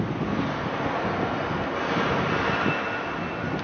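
City street traffic noise with wind on the microphone; a passing vehicle swells about halfway through, carrying a faint high whine.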